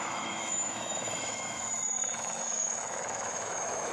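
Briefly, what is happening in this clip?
IAR 330 Puma twin-turbine helicopter flying past: a steady high turbine whine over the broad rush of its rotor and engines.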